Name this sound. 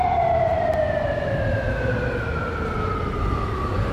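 falling tone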